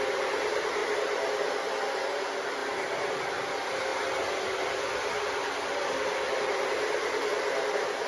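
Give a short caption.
Lionel Canadian Pacific 2373 diesel set running on O-gauge track: a steady whirring hum of its electric motors and rolling wheels.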